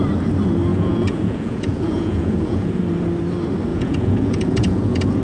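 Cabin noise inside a moving shuttle bus: a steady engine and road drone, with a few sharp clicks, several of them close together between about three and a half and four and a half seconds in.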